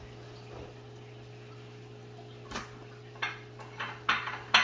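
Paper towel rustling and rubbing over a ceramic saucer, wiping it out. About halfway through there is a sharp scrape, then a quick run of short swipes, the loudest near the end. A steady low hum runs underneath.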